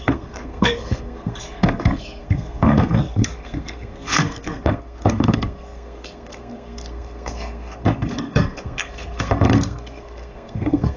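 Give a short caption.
Eating by hand: chewing on baked chicken with irregular sharp clicks and crackles as fingers pick meat off the bones and tap against the plate.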